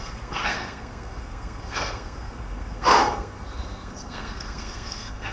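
An angler breathing hard from the strain of fighting a large wels catfish on the rod: three short, sharp exhales about a second apart, the third the loudest, over a steady low rumble.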